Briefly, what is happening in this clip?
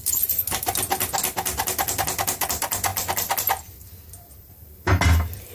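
Stainless steel hand flour sifter clicking rapidly and evenly as it is worked to sift flour into cake batter.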